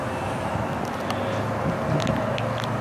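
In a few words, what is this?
ambient noise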